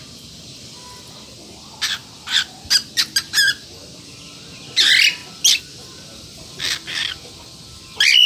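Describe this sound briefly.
Lutino cockatiel calling and whistling.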